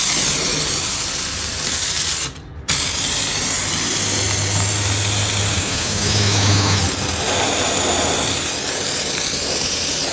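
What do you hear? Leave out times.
Iris Ohyama canister steam cleaner's hand nozzle blowing a jet of steam against tiles.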